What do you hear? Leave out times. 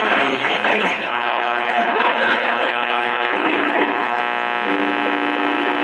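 AM push-button car radio from a 1970 AMC being tuned across the band.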